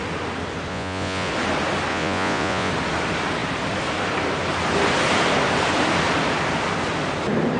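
Waves surging and washing beneath the concrete deck: a steady rushing that swells about one and a half seconds in and is loudest around the middle.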